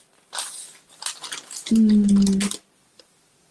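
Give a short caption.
Decoupage paper being torn and crinkled by hand: a run of short crackling rips and rustles.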